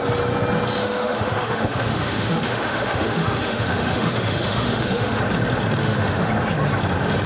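Steady road and engine noise of a car driving fast on a highway.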